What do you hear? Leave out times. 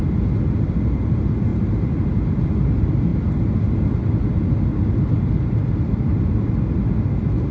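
Steady cabin noise of a Boeing 737-800 heard from inside the passenger cabin: a low, even rumble of its CFM56 jet engines and airflow that holds constant without change.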